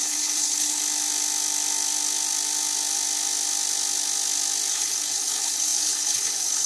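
Fuel injector firing 50 times a second at a 4 ms pulse width during a bench flow test, with the electric fuel pump running, making a steady electric buzz with a constant hum.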